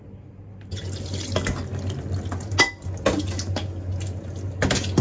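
Kitchen mixer tap water starting about half a second in and running into a stainless steel sink over a stainless steel pot as it is rinsed, with a few sharp clinks of the pot being handled.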